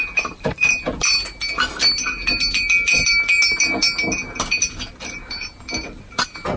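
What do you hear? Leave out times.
Metal clinking from a parrot's hanging toy, its chain and clips knocked about in quick irregular clicks over a ringing tone.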